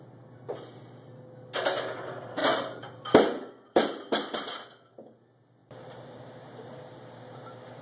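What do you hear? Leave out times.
Loaded barbell clinking and rattling as it is pressed overhead and lowered back to the shoulders.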